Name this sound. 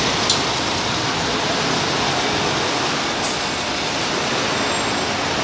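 bus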